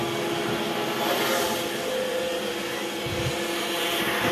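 Robot vacuum cleaner running: a steady whirring of its motor and brushes with a constant low hum.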